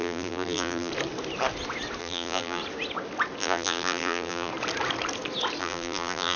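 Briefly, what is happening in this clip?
Ducks and young geese making short, soft quacks and calls while they dabble with their bills in a shallow muddy puddle, with scattered small wet clicks and splashes.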